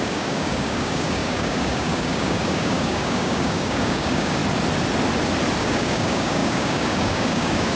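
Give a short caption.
Ocean surf breaking and washing up a pebbly beach.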